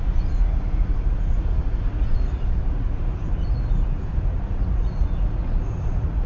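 Waitemata Harbour ambience: a steady low rumble with scattered faint, short high chirps like small birds calling.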